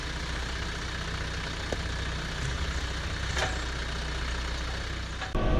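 Branson 5520 tractor's diesel engine idling steadily.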